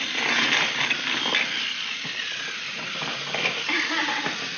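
Small battery-powered motor of a motorized Chuggington toy train whirring steadily as the train drives along plastic track.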